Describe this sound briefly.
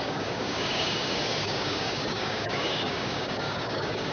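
Busy railway station concourse: a steady wash of crowd and train noise.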